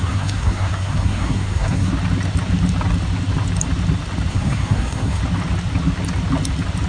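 Steady rain heard from inside a van, with logs crackling in an open wood-burning stove: scattered sharp snaps over the even hiss of the rain.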